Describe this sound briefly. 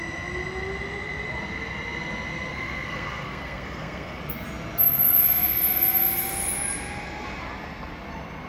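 An SOB Traverso electric multiple unit accelerating away, its traction drive giving a steady whine and pitches that climb slowly over a rolling rumble.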